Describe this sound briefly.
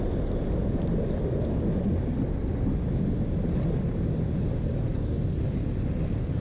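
Wind buffeting the rider's microphone on a moving Yamaha Sniper 155 motorcycle, with its single-cylinder engine running at a steady cruising speed underneath as a thin, even drone.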